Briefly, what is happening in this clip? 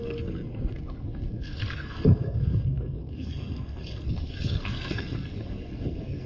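Moving water heard underwater below a waterfall: a steady muffled rumble, with three brief louder bursts spread through.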